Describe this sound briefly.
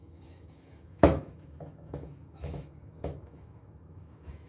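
Scattered plastic clicks and knocks as a children's toothbrush is handled and fiddled with. A few knocks stand out.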